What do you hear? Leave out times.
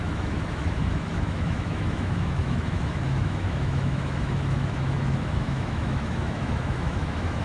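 Low rumble of street traffic, with car engines idling and passing.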